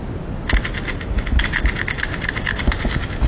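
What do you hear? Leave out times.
Rapid plastic clicking and rattling as BBs are loaded into the magazine of a Cyma CM030 Glock 18 airsoft pistol.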